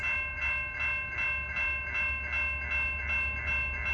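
Railroad crossing bell ringing in a steady rhythm of about three strokes a second while the gates are down and the lights flash, over a low steady rumble.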